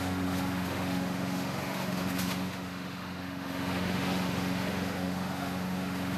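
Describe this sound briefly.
2015 Lawn-Boy walk-behind mower's single-cylinder engine running steadily while cutting grass.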